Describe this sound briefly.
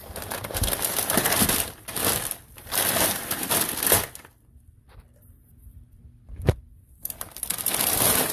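Plastic bags of litter pellets crinkling as they are handled and lifted out of a plastic litter-box tray, in three longer stretches, with a few sharp knocks between them.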